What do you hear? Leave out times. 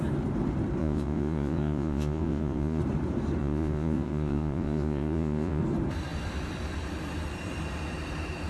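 Steady cruise noise inside a Boeing 737-800 cabin: a deep rumble under a rush of air.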